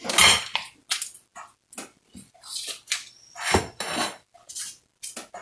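Butter in its paper wrapper rubbed around a glass pie plate to grease it: scattered rustles and scrapes, with a sharper knock against the glass about half a second in and another near four seconds.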